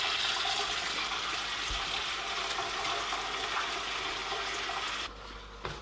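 Kitchen tap running, its stream splashing over a fish fillet into a stainless steel sink; the water stops suddenly about four and a half seconds in, followed by a single light knock.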